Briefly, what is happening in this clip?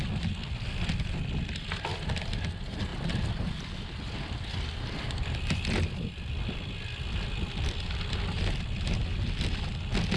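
Gravel bicycle clattering over a rough, rocky two-track, with many small knocks and rattles from the bike and stones, under steady wind rumble on the microphone.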